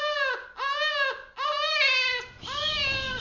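A baby crying: a string of short wailing cries, each rising and falling in pitch, about six in four seconds.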